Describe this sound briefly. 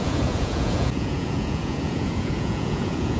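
Steady rushing roar of Awosting Falls, a 65-foot waterfall, pouring into its plunge pool.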